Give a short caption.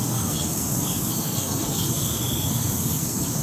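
Outdoor ambience: wind rumbling on the microphone under a steady high hiss and many short high ticks.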